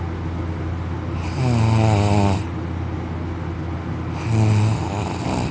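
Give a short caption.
A young man snoring loudly in deep sleep, lying on his back with his mouth open: seven rattling snores at uneven intervals.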